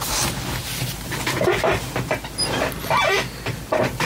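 An office chair creaking as a person grips it and sits down: a few short, faint squeaks with light rustling and knocks.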